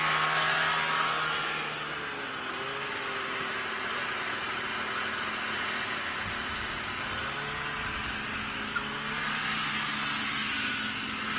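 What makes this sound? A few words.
snowmobile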